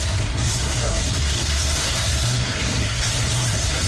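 Kitchen tap running steadily into a metal sink.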